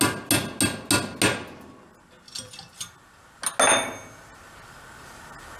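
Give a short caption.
Hammer tapping on steel: scattered single strikes.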